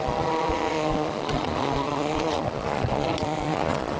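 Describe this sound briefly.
A colony of wild honeybees buzzing loudly in a droning hum that drifts up and down in pitch, stirred up by a smoking leaf torch held under their open comb. Rustling of leaves and the protective suit runs through it.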